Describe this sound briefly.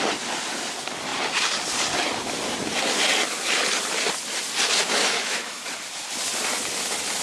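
Snowboard sliding and carving over snow, its edge scraping in repeated swells as it turns, mixed with wind noise on the microphone.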